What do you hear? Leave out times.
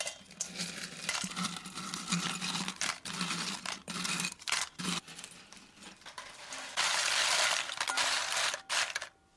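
Dried mushroom slices rustling and clattering as they are handled out of a glass jar and dropped into an enamel bowl, in uneven bursts with pauses.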